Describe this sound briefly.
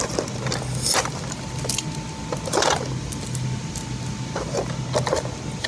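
Hands handling a plastic toy recycle truck and its cardboard box backing. Scattered clicks, knocks and small plastic rattles.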